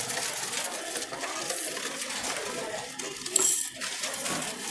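Dry pigeon feed grain rattling with many small clicks as it is scooped by hand from a plastic bag, the bag rustling in short bursts about two seconds in and again near three and a half.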